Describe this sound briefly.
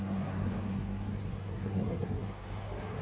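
2023 Chevrolet Corvette Stingray C8's 6.2-litre LT2 V8 exhaust note as the car pulls away.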